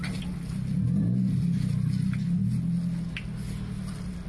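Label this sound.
vehicle engine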